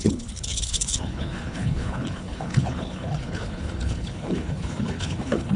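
Wind on the microphone and water lapping around a small fishing boat, with scattered faint knocks and a brief fast rattle of light ticks in the first second.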